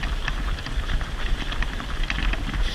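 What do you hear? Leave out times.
Running footsteps of a pack of runners on asphalt, an irregular patter of many feet, over a steady low rumble.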